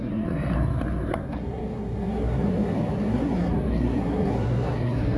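Cessna 152's four-cylinder Lycoming O-235 engine and propeller droning steadily in cruise flight, heard inside the cabin over a constant rush of airflow.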